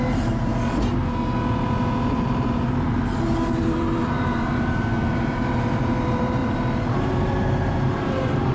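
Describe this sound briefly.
Skid steer engine running steadily under work, with whining tones that shift in pitch now and then.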